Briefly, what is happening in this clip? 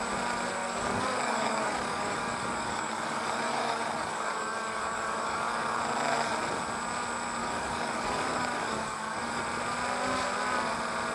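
DJI Phantom quadcopter's electric motors and propellers running steadily, heard from the drone's own camera. Several tones waver in pitch as the drone manoeuvres and descends.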